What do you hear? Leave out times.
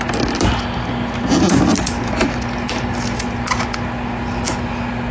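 Gloss vinyl wrap film being stretched and pressed down by fingers and nails onto a grille trim piece: faint scattered clicks and crinkles.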